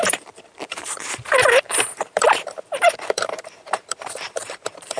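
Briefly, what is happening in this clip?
RAM mount installation noises played back fast: short squeaky chirps with bending pitch and scattered clicks and rattles as the mount's arm is handled and fitted onto its base plate.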